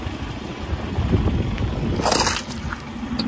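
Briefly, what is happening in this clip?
Car tyre rolling slowly on asphalt with a low, steady engine hum.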